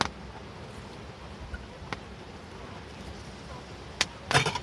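Wood campfire crackling, with sharp single pops about a fifth of a second in, around two seconds and just past four seconds, then a short rattling run of pops.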